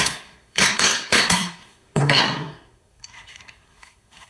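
A hammer striking the stroller's metal front fork about six times in quick succession, tapping it back into the swivel housing; each blow rings briefly. Faint handling sounds follow.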